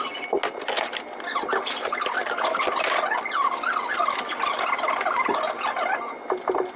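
Fast-forwarded sound of a bed frame being assembled: rustling, quick knocks and high chirpy squeaks, with the loudest knock about three seconds in.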